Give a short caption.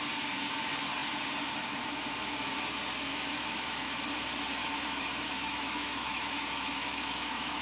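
Large stationary sawmill saw running steadily while it rips a log lengthwise, a constant mechanical drone with a steady whine on top.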